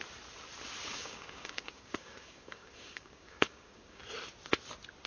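Campfire crackling, with scattered sharp pops at irregular moments and a soft rustle about a second in.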